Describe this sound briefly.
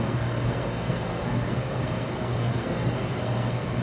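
Steady classroom background hum: a constant low drone under an even hiss. It is unbroken, with only a couple of faint ticks.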